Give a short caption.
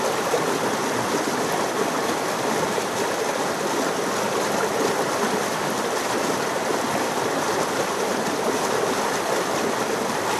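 Stream water rushing and splashing steadily over a small cascade between boulders.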